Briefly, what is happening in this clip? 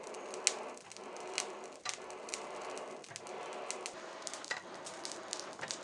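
Charcoal forge fire crackling and popping as sparks fly.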